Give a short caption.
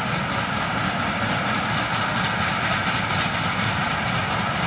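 Pacific Coast Shay geared steam locomotive working upgrade with a steady, dense exhaust that grows louder as it approaches.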